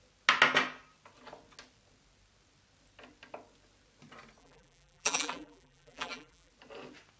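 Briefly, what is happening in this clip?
Metal clinks and clatter of hand work on a stopped mini lathe set up for milling: tools and parts knocking against the steel slide, chuck and aluminium swarf, in irregular sharp knocks.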